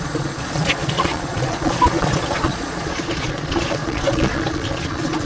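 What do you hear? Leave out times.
Kitchen tap running faintly into a stainless steel sink while raw chicken pieces are rinsed and rubbed by hand, with small wet handling sounds.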